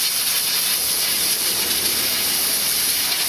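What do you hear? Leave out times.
A jet of steam hissing steadily from a commercial steam cleaner's hand gun as it is sprayed over a car engine bay.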